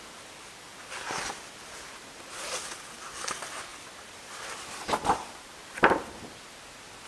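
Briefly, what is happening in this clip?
Pages of a small book being leafed through and handled: a series of soft paper rustles.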